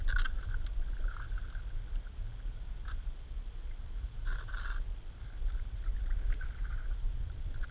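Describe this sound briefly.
Kayak paddle strokes in a shallow creek: soft splashes and drips from the blade over a steady low rumble.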